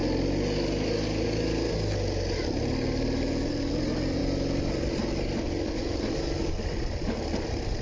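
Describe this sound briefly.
Ural Tourist sidecar motorcycle's flat-twin four-stroke engine running under way over a rough dirt track.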